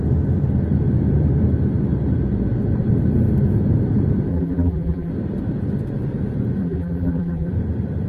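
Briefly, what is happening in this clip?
Cabin noise of a Hyundai i40 1.6 diesel on the move: a steady low engine drone mixed with tyre and road noise.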